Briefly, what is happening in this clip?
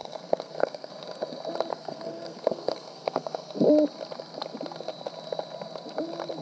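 Underwater sound picked up by a GoPro in its housing inside a submerged crab trap: a steady watery hiss with frequent scattered clicks and crackles, short low blips, and a faint steady high tone.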